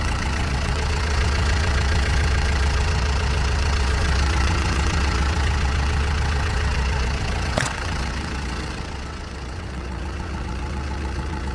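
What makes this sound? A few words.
truck engine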